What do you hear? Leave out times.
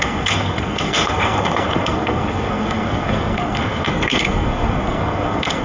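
Irregular small clicks and taps as a small Phillips screwdriver unscrews the tiny screws holding an Epson Stylus Photo RX685's print head, with hard plastic parts knocking as they are handled.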